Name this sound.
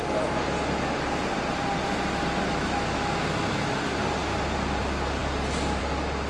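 bus engine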